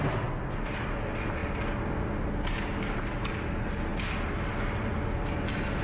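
Ice hockey skates scraping and carving the ice in repeated short strokes close to the goal, with a few knocks of sticks and puck, over a steady rumble of the rink hall.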